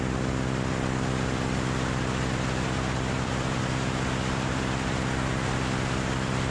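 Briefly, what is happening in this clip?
A biplane's propeller engine runs steadily in flight under heavy wind rush on the wing-mounted microphone.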